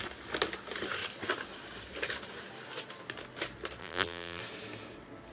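Plastic and paper packaging crinkling and rustling as it is opened and unwrapped by hand, in irregular crackles that die down near the end.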